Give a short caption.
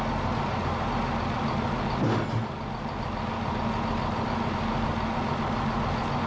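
Circular sawmill running steadily, its power unit and spinning blade giving a constant hum with a steady higher tone.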